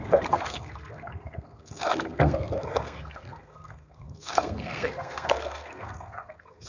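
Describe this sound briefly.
Paddle strokes in lake water from a kneeling stand-up paddleboarder.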